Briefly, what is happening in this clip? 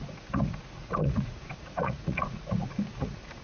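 Kayak paddle strokes dipping and pulling through the water, with small waves slapping the plastic hull.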